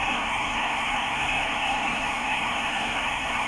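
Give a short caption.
Simulated Class 31 diesel engine idling, played by an ESU DCC sound decoder through the model locomotive's small speaker.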